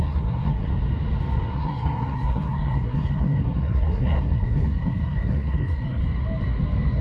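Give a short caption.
Haruka limited express electric train running at speed, heard from inside the passenger car: a steady low rumble of wheels on rails, with faint high tones that drift in and out.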